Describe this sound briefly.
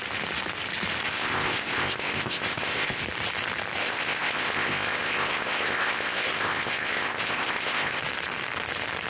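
Steady rain falling on a surface: a dense scatter of small sharp ticks over an even hiss, with no let-up.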